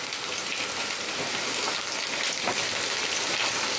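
Sliced onions and ginger-garlic paste frying in hot oil in a nonstick kadhai: a steady sizzle with light crackling as a silicone spatula stirs them.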